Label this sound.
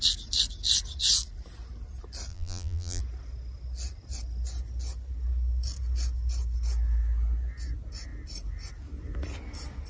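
straight razor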